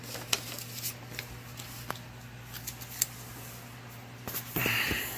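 Paper novelty banknotes being handled and laid out: light paper rustles and small scattered clicks, with a louder rustle a little before the end. A steady low hum runs underneath.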